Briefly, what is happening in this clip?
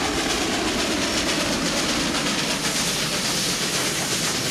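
Western Maryland steam locomotive No. 734, a 2-8-0, working a freight train as it approaches.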